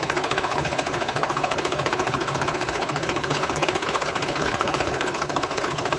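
Tupperware Whip-N Mix hand-cranked whisk turned fast, its gears and beaters making a loud, fast, even rattle as it whips a milk and egg custard mix.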